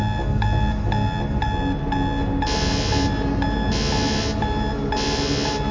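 Ticking about twice a second over a steady tone. From about two seconds in, it is joined by short bursts of ringing like an alarm bell, roughly once a second.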